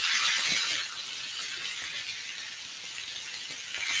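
Chicken kebabs sizzling on a hot griddle pan as they are turned with tongs. The sizzle swells in the first second, then settles into a steady hiss and swells again near the end.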